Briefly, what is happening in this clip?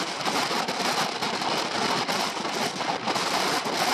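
Wind rushing over the camera microphone while riding, with the Honda PCX 125's single-cylinder four-stroke engine running steadily underneath.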